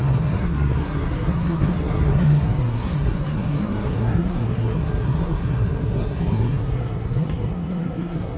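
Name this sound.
traffic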